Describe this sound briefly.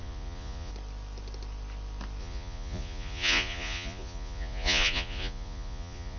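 Light computer keyboard and mouse clicks over a steady low hum.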